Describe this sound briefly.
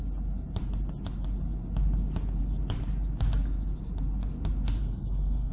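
Chalk writing on a blackboard: a run of sharp taps and short scratching strokes as characters are written.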